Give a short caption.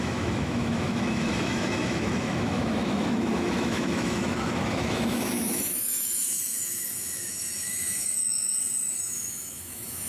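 Passenger train running through a station, first with a steady loud rumble.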